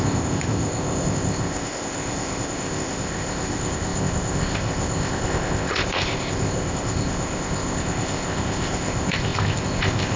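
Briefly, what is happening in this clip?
Night insects, crickets, trilling steadily in a high, even pulse over a low steady rumble.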